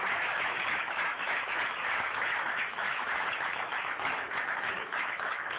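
A room full of people applauding steadily.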